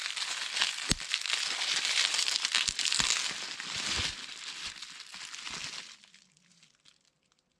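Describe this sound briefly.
Bubble wrap crinkling and crackling as it is handled and pulled off a small part.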